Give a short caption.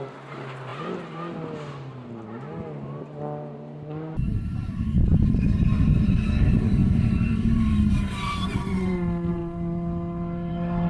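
Honda Civic FN2 rally car's 2.0-litre four-cylinder engine at high revs on a tarmac stage, sounding in three separate passes.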